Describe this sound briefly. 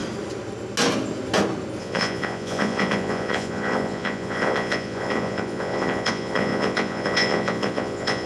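Irregular metallic clanks, knocks and clinks of steel parts being handled as the die is changed on a stainless-steel food machine.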